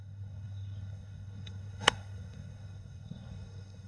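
A single sharp, crisp click of a Square Strike wedge's clubface striking a golf ball about two seconds in, over a low steady rumble.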